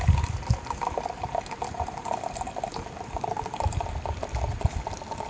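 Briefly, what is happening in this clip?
Coffee poured in a thin, steady stream from an enamelware coffee pot into a cone filter over a cup, trickling faintly.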